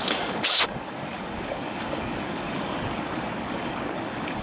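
Steady rush of flowing river water, with one short, sharp hiss a little under a second in.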